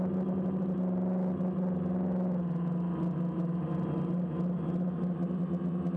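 DJI Phantom quadcopter's motors and propellers buzzing steadily in flight, heard up close from the camera mounted on the drone. It is a loud, even hum with a strong low tone and a ladder of overtones whose pitch drifts slightly as the motor speeds shift.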